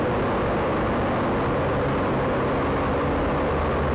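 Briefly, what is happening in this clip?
Fordson tractor engine running steadily under load while pulling a plough, loud and close.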